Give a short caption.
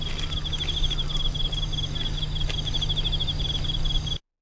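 An insect, likely a cricket, chirping in a high, rapid, evenly pulsed trill over a steady low hum of outdoor ambience.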